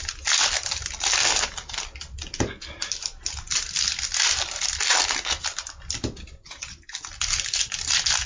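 Foil trading-card pack wrappers crinkling and tearing as packs are ripped open and handled by hand, in a string of irregular rustles.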